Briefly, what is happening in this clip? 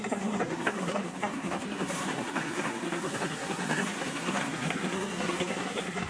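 Model railway train, an LMS Patriot steam locomotive hauling six coaches, running along the layout's track.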